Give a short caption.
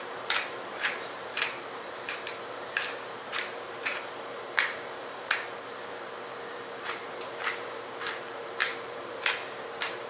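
Hand-twisted sea salt grinder being worked over the squash.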